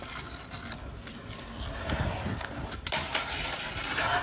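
Freestyle kick scooter's wheels rolling over rough asphalt, then one sharp clack about three seconds in as the scooter hits a concrete ledge, followed by scraping along the ledge.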